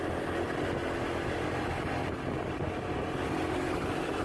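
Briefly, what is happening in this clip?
Motorbike ride through traffic: the bike's engine hums steadily, rising and falling a little in pitch with the throttle, over wind rumble on the microphone and the noise of cars passing close by.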